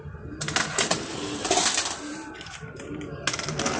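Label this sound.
toy car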